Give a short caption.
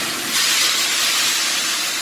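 Stick-welding (SMAW) arc sizzling and crackling steadily, with a steady machine hum beneath it.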